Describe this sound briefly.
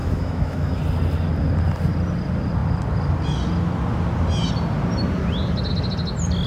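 Rural outdoor ambience.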